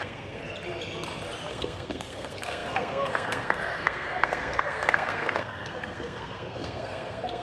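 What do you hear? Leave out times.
Table tennis ball clicking off the bats, the table and the floor, a string of short sharp ticks, with voices in the hall behind them.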